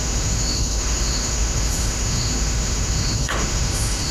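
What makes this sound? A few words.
cricket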